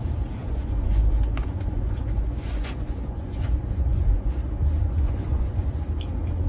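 Fabric rustling and handling noise as a Babyzen YOYO2 6+ stroller seat pad is smoothed and fitted onto the frame, with a few light clicks, over a low steady background rumble.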